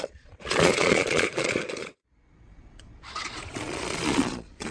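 Die-cast toy cars clattering against each other and a plastic bucket as a hand rummages through them, then a rolling rattle of small toy cars running down a plastic slide, building up and then fading.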